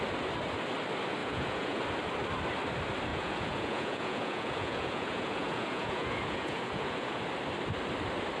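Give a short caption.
Shallow rocky river rushing over boulders in white-water rapids.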